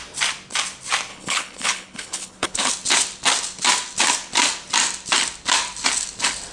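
Handheld spice grinder being twisted in quick repeated strokes, about three or four rasping grinds a second, with one sharp click a little under halfway through.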